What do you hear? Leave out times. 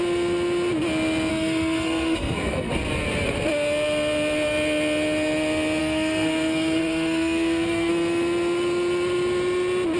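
Onboard sound of a Formula Gloria 1000 single-seater's engine at high revs.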